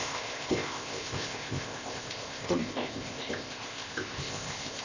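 Soup cooking in pots on a gas stove: a steady sizzling hiss, with a few faint short knocks.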